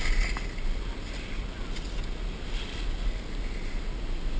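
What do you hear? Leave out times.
Skis hissing and scraping over chopped-up piste snow as the skier slides along, with a low wind rumble on the microphone.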